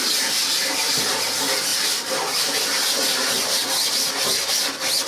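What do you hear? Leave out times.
Scrubbing sponge scrubbing bleach into the mesh of a screen-printing screen with fast, steady back-and-forth strokes, working the bleach in to break down the photo emulsion so the screen can be reclaimed.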